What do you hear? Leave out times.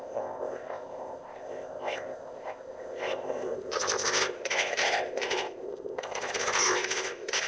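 Lightsaber (Xenopixel V3 soundboard) playing its sound font through the hilt speaker: a steady hum with swelling swing sounds.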